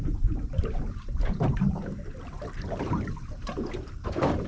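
Water lapping and slapping against the hull of a small anchored boat in irregular splashes, over a low rumble.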